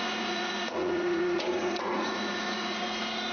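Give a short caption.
Metal Muncher 50-ton hydraulic ironworker running.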